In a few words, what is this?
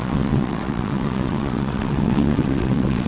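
vehicle traffic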